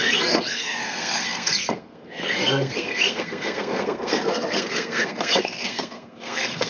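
Electric radio-controlled monster truck's motor whining, revving up and down again and again as it is driven hard on dirt, easing off twice.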